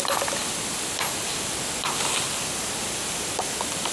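Sharp clicks of a hammer striking rock while digging for Herkimer diamonds: a quick run of strikes at the start, then single knocks every second or so.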